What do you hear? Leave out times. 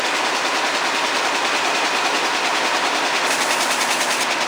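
Air-jet weaving looms running at full speed: a loud, steady mechanical clatter with a rapid, even beat and a continuous hiss.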